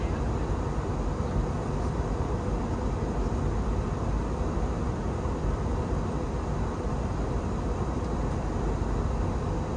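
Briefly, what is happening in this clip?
Steady cabin noise of an Airbus A321 descending to land, heard from a window seat beside the wing: a low, even rush of engine and airflow with a faint steady hum.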